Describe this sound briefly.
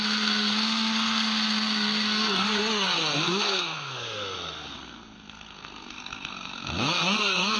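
Two-stroke chainsaw cutting through a large tree trunk at full throttle, its pitch sagging as it bogs in the cut.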